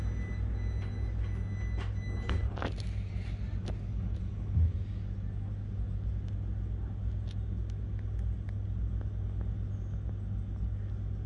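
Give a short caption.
Electric passenger train heard from inside the carriage: a steady low hum while it stands at the platform.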